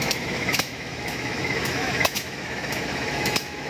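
CC201 diesel-electric locomotive running as the train gets under way again, with sharp clicks and knocks at irregular intervals, several a second.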